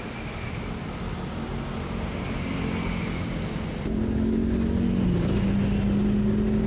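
Automatic scooter engine running under road noise, louder from about four seconds in, where it settles into a steady hum as the scooter picks up speed.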